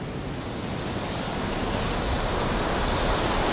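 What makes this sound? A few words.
wind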